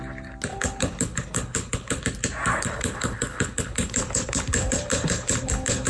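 Fork beating a thick batter in a bowl, the fork clicking against the bowl's sides in a fast, even rhythm of about six taps a second, starting a little over half a second in.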